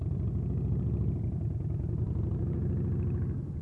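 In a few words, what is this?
engine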